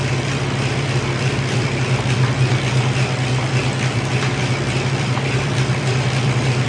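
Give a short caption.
Road bike being pedalled on a Tacx Neo direct-drive smart trainer: chain and drivetrain running steadily over the trainer's hum.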